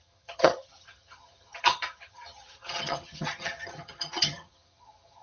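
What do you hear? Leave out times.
A few sharp knocks and clicks with rustling handling noise between them.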